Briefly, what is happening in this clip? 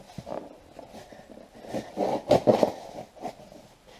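A cardboard shipping box handled and torn open by hand.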